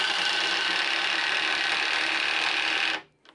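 Milwaukee M18 Fuel Surge hydraulic impact driver running a 1/2-inch twist bit into pressure-treated wood, a steady buzzing drive. It stops about three seconds in and starts again briefly near the end: the tool cutting out under load.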